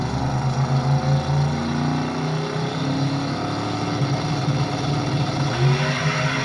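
Drag race car launching at full throttle and running down the strip, its engine note rising in pitch as it pulls away.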